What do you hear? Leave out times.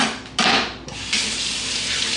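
Kitchen work at a counter: scattered knocks and clinks of utensils and dishes.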